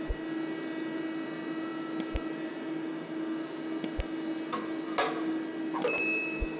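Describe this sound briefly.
CNC milling machine humming steadily at rest.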